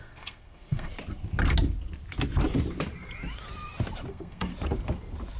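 Motorhome entry door being opened and stepped through, with footsteps down the entry step: a string of knocks and thumps, the loudest a heavy thump about one and a half seconds in. A burst of high chirping sounds in the background around the middle.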